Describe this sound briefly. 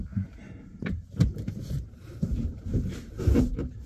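Handling noises of work on the rear seat-back rubber mat: irregular scuffs, rustles and knocks.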